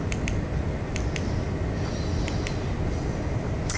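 Small sharp clicks in three close pairs, about a second apart, from a handheld presentation remote being pressed to change slides, over steady room noise.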